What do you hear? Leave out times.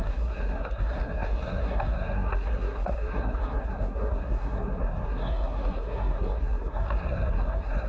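Steady low wind rumble buffeting an action camera's microphone while cycling along a highway, with a few faint ticks.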